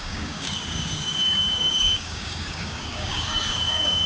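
Rainforest cicadas droning in a steady high-pitched tone, two calls of about a second and a half each, the second starting about three seconds in, over a low rumble of wind on the microphone.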